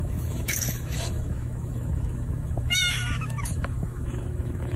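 Young tabby kitten mewing: a faint high squeak about a second in, then one short, high-pitched mew about three seconds in, over a low steady hum.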